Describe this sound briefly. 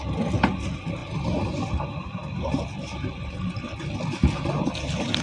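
Water sloshing around a small boat's hull over the low rumble of its idling engine, with a couple of sharp knocks.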